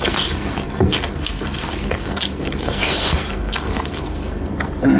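Close-miked eating sounds: chewing and biting, with scattered sharp clicks and smacks, as people eat chicken and rice by hand. A brief voice sound comes near the end.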